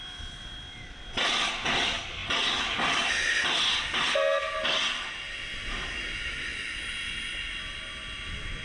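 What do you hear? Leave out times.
Steam locomotive W934 working slowly with a steady hiss of steam.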